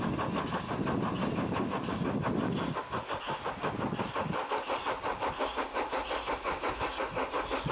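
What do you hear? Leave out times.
Small steam tank locomotive HC 5 working hard under load, its exhaust chuffing in quick, even beats as it hauls a train.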